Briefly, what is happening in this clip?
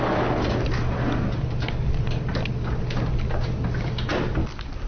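A door being opened.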